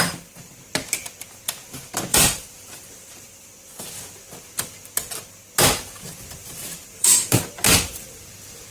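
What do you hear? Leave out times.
Sharp plastic clicks and snaps as the radio trim frame of a VW Golf VI dashboard is pried off, its retaining clips letting go: about five loud snaps with lighter clicks between them.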